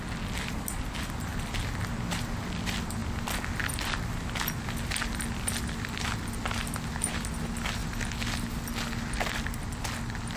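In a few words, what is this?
footsteps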